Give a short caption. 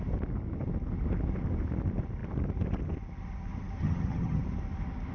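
Wind rushing over a riding cyclist's camera microphone at speed: a steady low rumble.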